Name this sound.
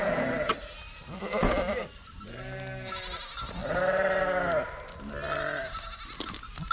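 sheep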